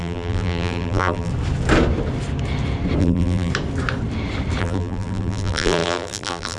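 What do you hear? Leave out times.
Steel transport chain rattling, scraping and clinking as it is pulled across a flatbed trailer's deck and rail by gloved hands.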